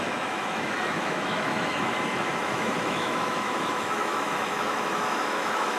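Outboard motor of a speeding boat running at high speed, a steady engine note over the hiss of its wake and spray.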